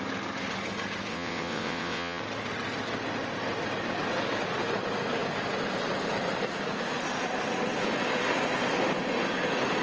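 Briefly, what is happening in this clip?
A long freight train of empty coal cars rolling past at speed: steady steel-wheel rumble with rapid clickety-clack over the rail joints.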